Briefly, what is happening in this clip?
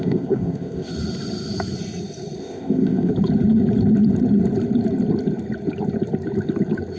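Scuba diver breathing through a regulator underwater: each breath is a short hiss on the inhale.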